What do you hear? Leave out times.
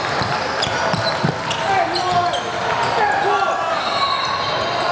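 Indoor basketball gym during a game: a ball bouncing on the hardwood court, overlapping voices of players and spectators echoing in the large hall, and short high squeaks scattered throughout.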